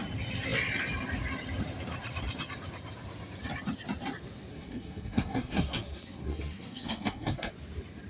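Freight train rolling past close by: the rumble of the diesel locomotives passing, then loaded-sounding freight cars rolling by. Their wheels clack on the track, often in quick pairs as each truck crosses a rail joint.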